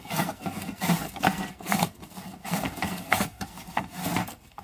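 Cabbage being shredded on a kraut board: the sliding box of cabbage is pushed back and forth over the blade, giving a rhythmic scraping stroke about twice a second.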